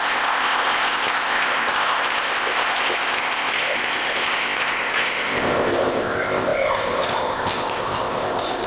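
A table tennis rally: the celluloid ball clicking back and forth off the paddles and table in a large hall, over steady murmur from the watching crowd.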